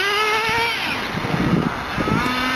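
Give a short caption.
Ported VX.18 two-stroke nitro engine of an HSP onroad RC car, revving up and falling back again and again as the car accelerates and slows around the track.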